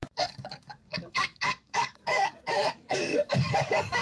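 A man's voice through a handheld microphone in rapid, staccato bursts, about three a second, like a frantic cackling laugh.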